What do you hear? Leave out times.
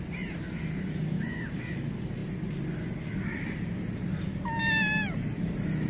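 Young black-and-white kitten meowing.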